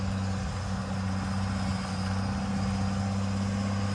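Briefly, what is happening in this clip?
Huber-Warco motor grader's diesel engine running steadily under load as the blade cuts dirt.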